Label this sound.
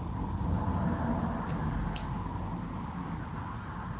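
pick on plastic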